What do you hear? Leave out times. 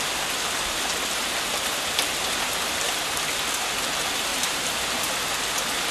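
Steady rain falling on leafy trees.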